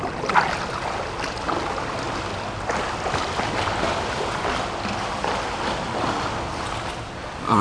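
Pool water splashing and churning from a swimmer's strokes close to the camera, a steady wash of small irregular splashes.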